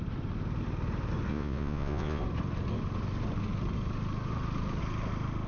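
Motor vehicle engine running steadily while on the move, with road and wind noise over it.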